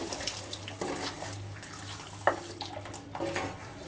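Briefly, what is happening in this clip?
Thin gram-flour batter pouring from a plastic bowl into a steel kadai of fried onions.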